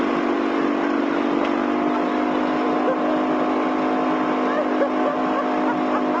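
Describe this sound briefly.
Motorboat engine running steadily at towing speed, over the rush of wake water and wind.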